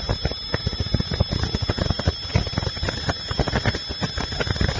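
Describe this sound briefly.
Industrial machine running continuously: a fast, even clatter with a constant high-pitched whine over it.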